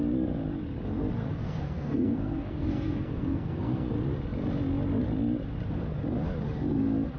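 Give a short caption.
Dirt bike engine heard from on board the bike, revving up and down over and over as the rider works the throttle through a rough dirt trail.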